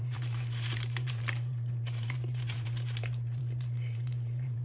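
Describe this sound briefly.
McDonald's paper food wrapper crinkling in short spells as fries are picked from it and dipped. A loud, steady low hum runs underneath.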